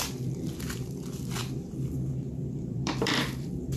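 Scissors snipping through a plastic bubble-wrap mailer, the plastic crinkling in gloved hands. A louder clack a little past three seconds in as the scissors are set down on the wooden table.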